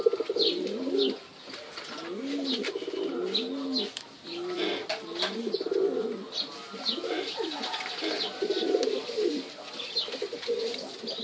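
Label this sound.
pigeon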